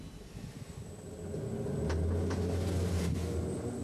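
Old ASEA Graham traction elevator, KONE-modernised, starting off and travelling: a low rumble that builds from about half a second in and eases near the end, with a couple of faint clicks and a thin, steady high tone.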